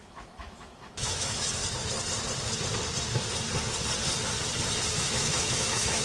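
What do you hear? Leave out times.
Steam locomotive passing with a train.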